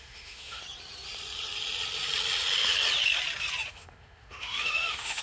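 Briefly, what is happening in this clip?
Axial Wraith Spawn RC rock crawler's electric motor and freshly fitted steel transmission gears whining at full throttle.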